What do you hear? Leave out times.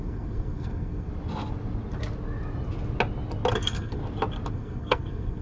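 Metal lug nuts clicking and clinking against the wheel studs as they are threaded on by hand.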